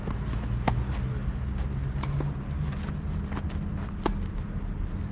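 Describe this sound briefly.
Tennis rally.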